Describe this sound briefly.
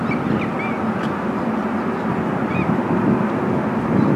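Boeing 747-400's four jet engines at taxi power, a steady rumble with a faint whine.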